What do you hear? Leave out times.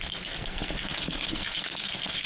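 Starch-coated bullfrog pieces deep-frying in hot oil in an iron wok: a steady sizzle with constant sharp crackles and pops as more pieces are dropped in by hand.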